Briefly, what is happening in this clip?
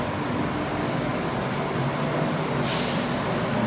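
Adtranz C801-series light rail vehicle at the platform.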